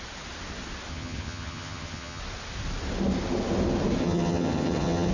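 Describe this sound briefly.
Thunderstorm.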